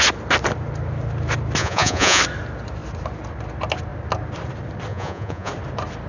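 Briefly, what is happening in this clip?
Torque screwdriver working the lug screws on an EV charger's terminal block: scattered sharp clicks and scraping of metal tool on screw.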